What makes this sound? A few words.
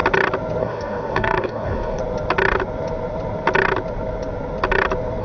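machine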